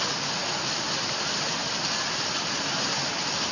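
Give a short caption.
Steady, unbroken hissing rush of water and steam at a burning electrical transformer being fought by firefighters.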